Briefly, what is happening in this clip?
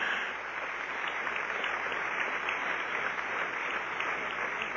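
Audience applauding.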